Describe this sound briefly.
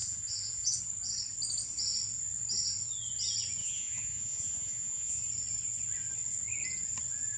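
Birds chirping and calling over a steady, high-pitched insect drone.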